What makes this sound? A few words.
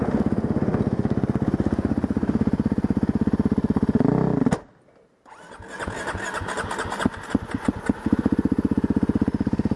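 motorcycle engine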